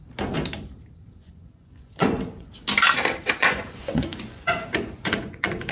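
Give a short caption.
Small clicks, taps and scrapes of gloved hands and a screwdriver working wires into the screw terminals of a boiler zone switching relay. The sounds come in scattered bursts.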